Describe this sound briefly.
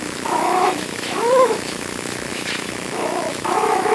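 Four-week-old Yorkshire terrier puppies whimpering in short pitched calls as they play.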